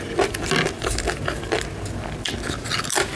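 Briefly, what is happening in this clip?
Mung dal papad being bitten and chewed close to the microphone.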